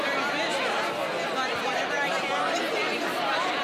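Crowd chatter: many people talking at once in pairs and small groups, a steady, dense hubbub of overlapping voices.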